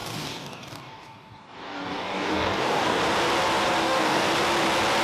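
A pulling truck's supercharged engine running hard at high revs under load as it pulls the sled. It builds in about one and a half seconds in, after a brief dip in the noise, and then holds loud and steady.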